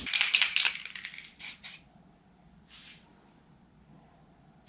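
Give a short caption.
Aerosol spray paint can: a quick run of short, loud bursts over a low rumble.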